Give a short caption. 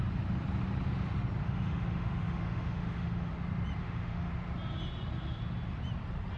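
Indian grey hornbills calling in short bursts.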